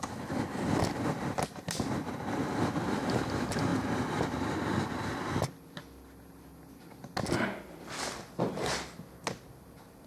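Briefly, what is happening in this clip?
Handling noise as the camera is moved and repositioned.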